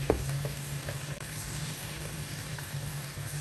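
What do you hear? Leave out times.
Sliced onions sizzling steadily as they fry in hot palm oil in a pot.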